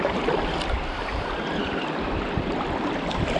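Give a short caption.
River water running steadily.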